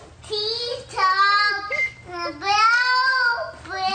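A small child's high voice singing without clear words, in a few long, held notes that waver slightly in pitch.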